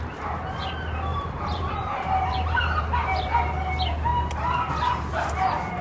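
Many short animal calls, overlapping chirps with quick rises and falls in pitch, over a steady low hum that stops near the end.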